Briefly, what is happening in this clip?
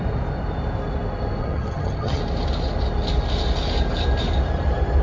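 Union Pacific GP60 and GP40-2 diesel locomotives passing close at low speed, their EMD turbocharged V16 two-stroke engines running with a steady low rumble that grows slowly louder. Thin squealing from the wheels runs through it, with two brief hisses.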